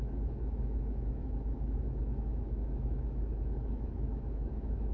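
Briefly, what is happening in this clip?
Car engine and road noise heard from inside the cabin: a steady low rumble while driving in slow town traffic.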